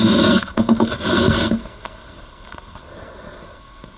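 Handling noise: scraping and a couple of sharp knocks as the open metal instrument case is turned round on a table and the camera is moved. It stops a little under two seconds in, leaving quiet room tone.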